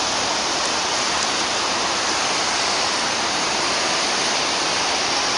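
Steady city traffic noise: an even, unbroken hiss from a busy street, with no distinct vehicle passing out of it.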